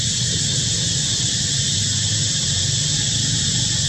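Steady high-pitched buzzing chorus of insects in the trees, with a low hum beneath it.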